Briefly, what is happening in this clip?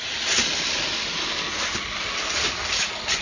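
A wooden stir stick scraping and clicking in a plastic tub of thick mix. After a quieter pause it gives way to a steady hiss with a few sharp clicks.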